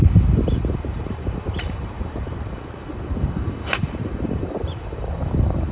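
Golf club striking a ball once, a sharp click about four seconds in, with a fainter click of another shot just before two seconds. Wind rumbles on the microphone throughout, gusting just after the start.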